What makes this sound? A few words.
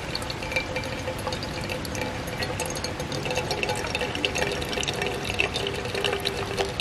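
pouring water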